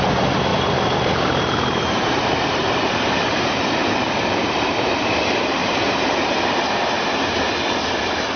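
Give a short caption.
A British Rail Class 37 diesel locomotive approaches and passes under power with a train of box wagons, the engine growing steadily louder.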